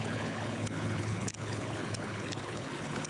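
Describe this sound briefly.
Steady trickling and rushing of circulating swimming-pool water, with a low steady hum underneath that fades in and out.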